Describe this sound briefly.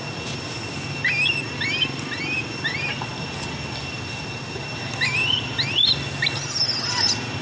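A series of short, high, rising chirping calls from an animal.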